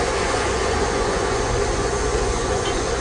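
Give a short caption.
Handheld propane torch burning with a steady rushing noise as its flame melts scrap metal in a steel bowl.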